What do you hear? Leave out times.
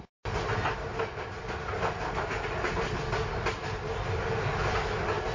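MDmot 3017 diesel railcar running along the track, heard on board.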